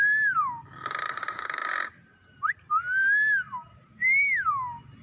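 Hill myna giving loud clear whistles: quick upward chips and longer whistles that rise and then drop. A harsh, second-long rasping burst comes about one and a half seconds in.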